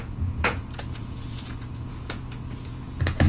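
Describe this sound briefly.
Trading cards being handled and set down on a box: scattered light clicks and taps.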